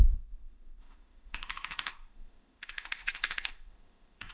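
A thump from the microphone being moved just after the start, then three short bursts of rapid keystrokes on mechanical keyboards with linear red switches, Kailh Reds and Cherry MX Reds, typed to compare how they sound.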